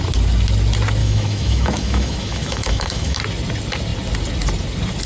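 Paper sticker sheet crinkling and star stickers being peeled off and pressed onto cardstock: scattered short clicks and crackles, two or three a second, over a steady low rumble.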